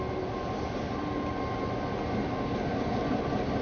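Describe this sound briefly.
EMD GP9 diesel locomotive creeping closer at low speed, its engine growing louder as it nears.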